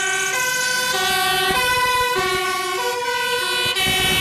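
Fire engine's two-tone siren, switching between a high and a low note about every half second.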